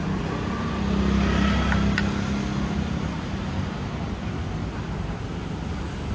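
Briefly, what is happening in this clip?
Street traffic: a steady rumble of engines.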